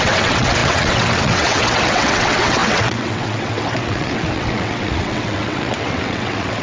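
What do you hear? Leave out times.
Dam overflow water rushing over rocks in a stream, a steady even rush.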